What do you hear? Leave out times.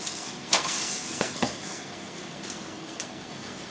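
Salt mixture being rubbed by hand into a raw pork ham in a plastic container for dry curing: soft rustling and scraping of salt over the meat, with a few light knocks scattered through.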